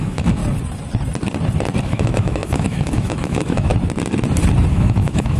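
Aerial fireworks shells bursting in close succession: continuous deep booms with many sharp crackles scattered through them.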